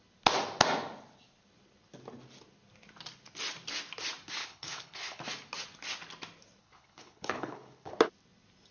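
Hands massaging oiled skin: two sharp hits about half a second in, then a run of quick rubbing strokes, about three a second, and two more sharp hits near the end.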